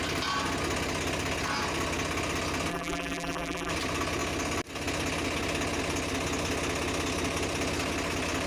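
Swaraj 744 FE tractor's three-cylinder diesel engine idling steadily. The sound cuts out for an instant about five seconds in.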